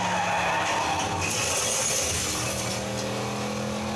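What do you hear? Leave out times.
Racing car engine running hard with tyre squeal, a film soundtrack played back over a 5.1 surround speaker system and picked up in the room.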